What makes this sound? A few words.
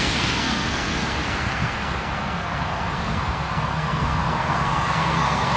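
background noise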